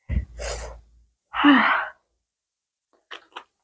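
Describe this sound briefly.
Close-miked mouth sounds of eating a rice-noodle roll wrapped in lettuce and fresh herbs.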